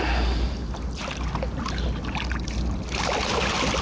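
Water splashing and churning as a snagged stingray thrashes at the surface beside a kayak while a landing net is pushed at it. The splashing gets heavier about three seconds in, over a steady low wind rumble on the microphone.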